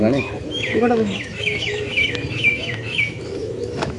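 A bird singing a quick run of about eight short, repeated falling notes, starting about one and a half seconds in and lasting under two seconds.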